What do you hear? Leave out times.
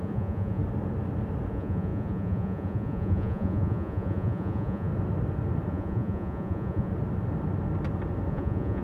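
Steady car cabin noise while driving: engine and road rumble heard from inside the moving car.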